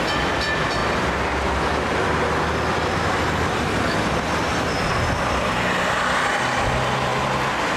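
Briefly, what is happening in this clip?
Busy street traffic with double-deck electric trams and motor traffic running past: a steady mix of engine hum, tram running noise and road noise.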